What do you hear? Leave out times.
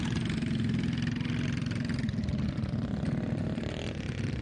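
Several minibike engines revving hard, their pitch climbing and dropping again and again as the bikes accelerate and back off around the track.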